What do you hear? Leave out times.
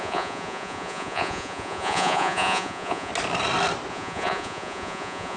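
Irregular clicks and rustles as fabric and elastic are handled and set under the presser foot of an Usha Janome Dream Stitch sewing machine.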